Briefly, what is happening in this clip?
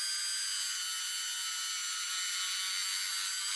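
Hand-held rotary tool spinning a small sanding drum against the metal of a lighter body, a steady high whine.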